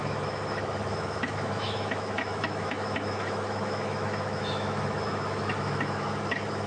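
A steady engine hum, like a vehicle idling nearby, runs under a scattering of light metallic taps and clicks from hand tools as a piston is worked out of a diesel engine block. A few short chirps come on top.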